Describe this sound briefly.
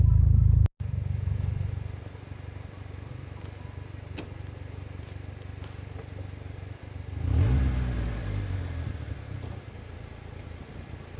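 A 1997 Mitsubishi Mirage's engine idles through a new Cherry Bomb Turbo muffler, loud and steady close to the tailpipe.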